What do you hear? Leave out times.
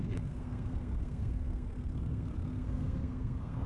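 Wind buffeting the camera microphone while riding a mountain bike, a loud, steady rumble.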